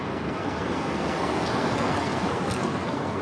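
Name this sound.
street traffic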